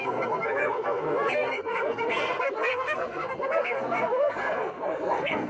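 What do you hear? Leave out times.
A pack of spotted hyenas calling all at once while mobbing a lion. It is a dense, continuous din of many overlapping short rising-and-falling giggles and yelps.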